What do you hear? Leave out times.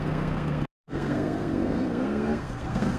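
Husqvarna dirt bike engine running under way on a trail.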